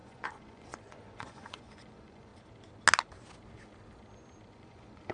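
Small plastic makeup pots clicking and tapping as they are handled and set down: scattered light clicks, with a louder cluster of about three quick clacks about halfway through and one more near the end.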